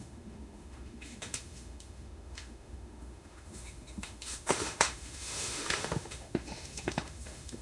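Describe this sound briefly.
Pembroke Welsh Corgi puppy eating dry kibble from a bowl: crunching and scattered clicks of kibble and muzzle against the bowl.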